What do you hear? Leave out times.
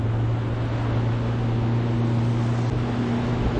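A 50 hp outboard motor running at steady cruising speed, pushing a small aluminium boat along, with the rush of water and wind over the hull.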